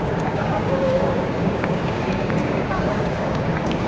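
Busy airport terminal hall ambience: indistinct chatter of many distant voices with footsteps and small scattered clicks over a steady background hum.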